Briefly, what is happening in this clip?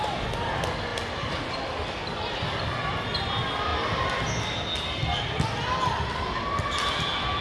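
Echoing sports-hall din of a volleyball tournament: many voices talking and calling, balls thudding on the hardwood floor and being struck, with several short shrill notes rising above the noise.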